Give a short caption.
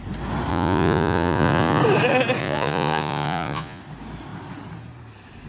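Compact sedan driven flat out on a dirt trail.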